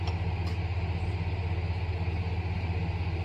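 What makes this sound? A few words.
spoon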